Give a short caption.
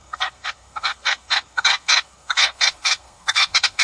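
Red-legged partridge calling.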